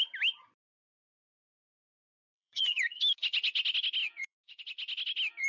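Male common iora (cipoh) calling: a quick run of about four swooping whistled notes, then, after a pause of about two seconds, two rapid chattering trills, the second ending in lower falling notes. It is the male's call used to draw in females.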